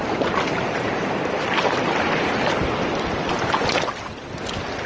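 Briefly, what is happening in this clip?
Surf breaking and washing up a beach, with wind on the microphone.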